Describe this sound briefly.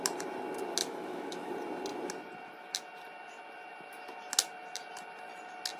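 Scattered clicks and taps of a metal fork against a ceramic plate as the edges of folded dough hand pies are crimped. The clicks come in irregular clusters rather than a steady rhythm, over a faint steady hum.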